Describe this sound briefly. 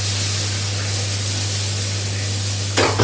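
Fish cakes sizzling as they fry in pans on a gas hob, a steady hiss over a low hum.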